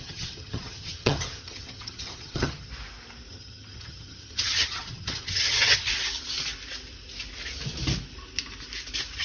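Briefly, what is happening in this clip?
Clicks, knocks and rustling as a front door's lock and lever handle are worked by hand and the door is opened, with a few footsteps.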